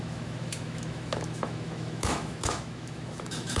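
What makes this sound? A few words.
lobster shell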